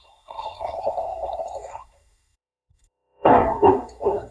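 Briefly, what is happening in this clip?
Red wine being poured from a bottle into a glass.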